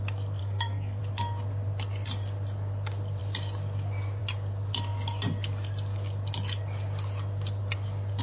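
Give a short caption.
Metal spoon clinking and scraping against a ceramic bowl while the last of a bowl of rice porridge is eaten.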